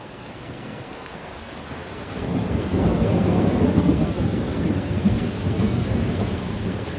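Rain falling, with thunder rumbling in low about two seconds in and rolling on for several seconds as the whole sound grows louder.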